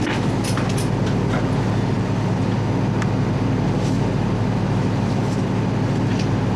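Steady low mechanical hum, with a few faint clicks and taps in the first two seconds.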